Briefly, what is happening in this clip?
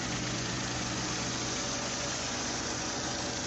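Massey Ferguson 240 tractor's three-cylinder diesel engine running steadily at a fixed speed under load, driving a mini flour mill through its PTO shaft, a pulley and long flat belts, with the running belts and the mill's grinder mixed into the sound.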